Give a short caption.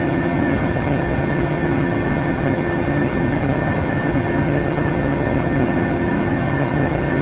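Airbus A320's jet engines and airflow running steadily in flight, heard inside the passenger cabin: a constant rushing noise with a few steady humming and whining tones.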